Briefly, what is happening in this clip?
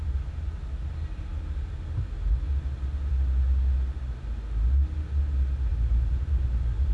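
Low, steady rumble of a vehicle driving slowly, heard from inside the cabin, with a few brief louder jolts along the way.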